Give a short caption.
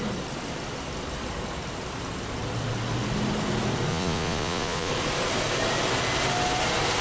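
Subaru Legacy B4's 2.5-litre flat-four (boxer) engine running under an open bonnet.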